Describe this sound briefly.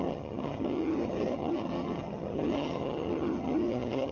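Dirt bike engine revving hard and easing off again and again as the rider works the throttle, its pitch repeatedly climbing and dropping.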